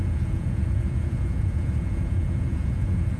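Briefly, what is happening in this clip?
Steady low rumble inside the cabin of a Boeing 787-8 Dreamliner taxiing on the ground, with a faint steady whine on top.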